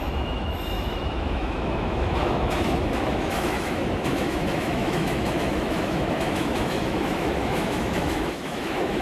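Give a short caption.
R160 subway train pulling into an underground station: a loud, continuous rumble of steel wheels on rail, with high squealing tones from the wheels coming and going throughout.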